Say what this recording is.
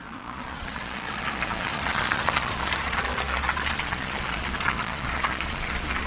Soundscapes > Urban
Car passing Recording 37
Road, Cars, Transport